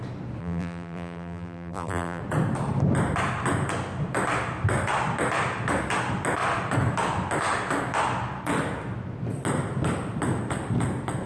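Table tennis rally: the ball clicking off the paddles and bouncing on the table in quick, even alternation, about four sharp clicks a second. A few faint taps come first, the rally gets loud about two seconds in, and it stops about a second before the end.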